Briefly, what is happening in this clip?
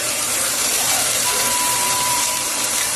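Pot of cauliflower cheese soup simmering on a gas burner, a steady sizzling hiss.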